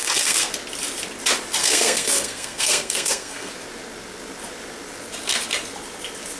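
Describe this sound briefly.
Christmas wrapping paper crinkling and tearing as a Doberman rips into a present, in a quick run of crackling bursts.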